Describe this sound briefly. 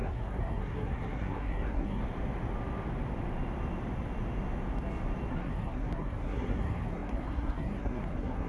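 A steady, even rumble of noise with no distinct events, heaviest in the low end.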